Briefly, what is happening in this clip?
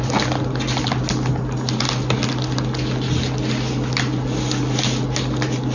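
Plastic mailer bag crinkling and crackling as it is handled and picked at to tear it open, with irregular crackles throughout over a steady low hum.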